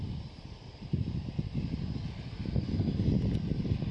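Wind buffeting the microphone outdoors: an irregular low rumble that gusts up about a second in.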